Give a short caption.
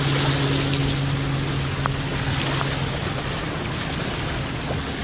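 Wind on the microphone and small waves lapping at the shoreline, a steady rushing noise.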